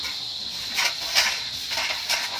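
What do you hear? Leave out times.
Stiff stick broom (walis tingting) sweeping a gravelly dirt yard.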